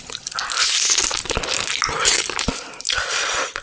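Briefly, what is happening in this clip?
Close-miked chewing of raw red sea bream sashimi: a dense run of quick, irregular wet clicks and mouth smacks.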